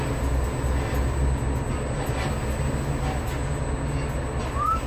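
Steady low rumble of construction-site background noise, with a few faint knocks. Near the end there is one short, high squeak that rises and falls.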